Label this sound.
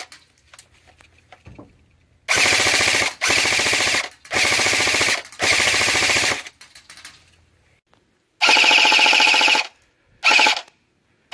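airsoft gun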